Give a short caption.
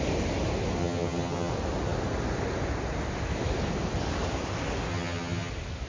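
Surf breaking and washing up a sandy beach.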